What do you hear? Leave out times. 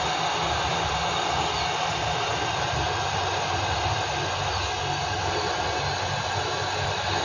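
Hot air gun running steadily, its fan and blowing air making an even hiss as it melts the tip of a hot-glue stick.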